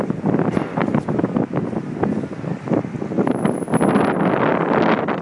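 Wind buffeting the microphone in loud, gusty rumbling surges, over a background of street noise.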